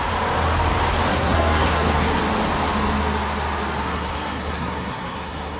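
A vehicle passing: road noise swelling to a peak about one and a half seconds in and then fading, over a steady low hum, with crickets chirping faintly in the background.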